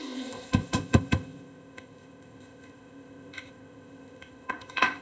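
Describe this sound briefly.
Electric blade coffee grinder grinding dried habanero peppers to powder.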